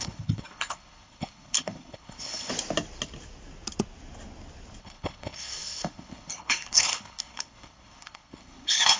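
Small hard objects handled on a workbench: scattered clicks and taps of tools, plastic and metal. About eight and a half seconds in comes a short burst of clattering and rattling, the loudest moment.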